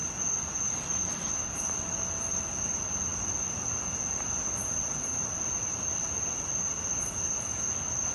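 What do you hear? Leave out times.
Night insect chorus: a steady, unbroken high-pitched trill over a faint low background hiss.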